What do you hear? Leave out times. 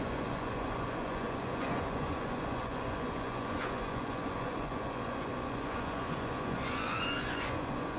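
Solder paste stencil printer running: a steady machine hum and hiss.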